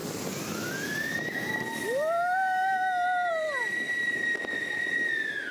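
Whistling fireworks. One shrill whistle rises to a steady pitch, holds for about four seconds and drops away near the end. A second, lower whistle rises about two seconds in and falls away about two seconds later.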